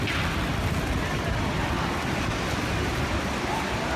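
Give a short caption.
Steady city street traffic on a rain-wet road: a continuous low rumble of passing cars.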